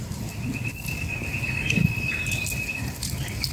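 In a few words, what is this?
insect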